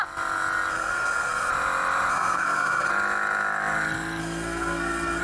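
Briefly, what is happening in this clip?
Small motorboat's engine running at speed.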